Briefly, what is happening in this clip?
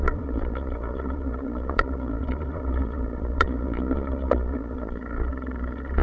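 Bicycle rolling over brick paving, heard through a camera mounted on the bike: a steady, muffled rumble of tyres and frame vibration with wind on the microphone.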